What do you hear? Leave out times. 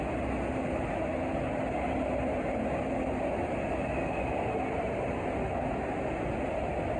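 Steady rushing of the thin sheet of water pumped up the FlowRider's wave surface, a constant roar with a faint low hum under it.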